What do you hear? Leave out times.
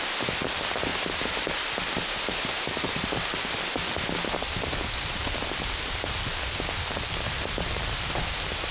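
Heavy rain, with many single drops striking close to the microphone as sharp clicks over a steady hiss.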